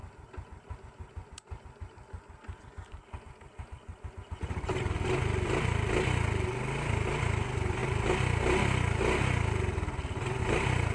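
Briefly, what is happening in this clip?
Honda XRM 125's single-cylinder four-stroke engine idling with steady, even firing pulses.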